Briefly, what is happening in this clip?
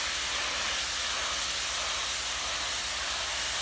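Ball-valve pressure-washer wand spraying a continuous jet of water onto concrete steps: a loud, steady hiss of the spray, with a low steady hum underneath.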